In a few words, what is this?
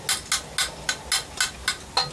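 metal file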